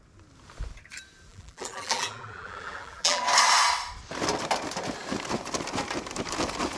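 Charcoal briquettes clattering as they are poured into a metal chimney starter: a dense run of clicks and knocks through the second half. Before it come a few separate knocks and a short scraping burst.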